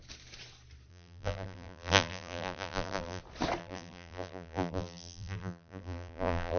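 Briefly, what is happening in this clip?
Football trading-card packaging being torn open by hand: wrapper crinkling and tearing, with irregular clicks and thunks as the box and cards are handled.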